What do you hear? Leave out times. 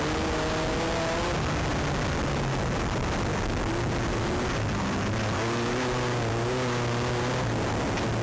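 An off-road racing buggy's engine heard from on board under racing load.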